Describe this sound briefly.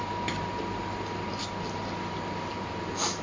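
Close-miked eating sounds of a person chewing fried instant noodles with squid and prawns: soft wet mouth clicks and small chopstick taps scattered through.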